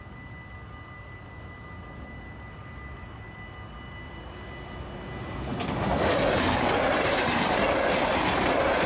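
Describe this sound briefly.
NS double-deck electric passenger train passing the crossing.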